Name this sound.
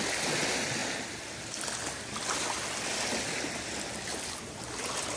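lake waves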